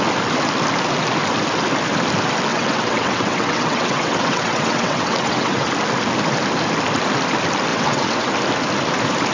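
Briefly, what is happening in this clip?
Shallow stream running over rocks and small riffles: a steady babble of water with no change.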